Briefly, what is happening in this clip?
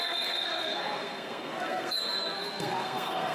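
Indistinct voices and chatter of spectators, echoing in a large gymnasium.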